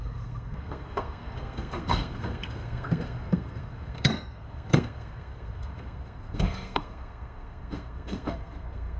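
Irregular metallic taps and clanks: a ball-peen hammer striking a punch and tools knocking on metal while the truck's power steering pump is being removed. The pump has seized. A steady low hum runs underneath.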